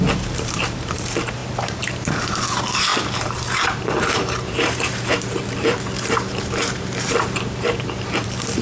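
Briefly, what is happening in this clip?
Close-miked mouth sounds of eating rice noodles in curry with raw vegetables and fresh greens: irregular crunching, biting and wet chewing that keeps up throughout.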